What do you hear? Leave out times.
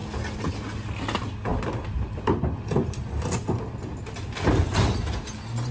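Garbage truck's diesel engine running at held-up revs, with repeated knocks and clatters of trash being loaded and packed.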